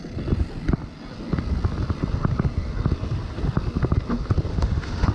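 Dartmoor Blackbird mountain bike rattling down a rough trail: a dense, irregular clatter of sharp knocks and clicks over a steady low rumble.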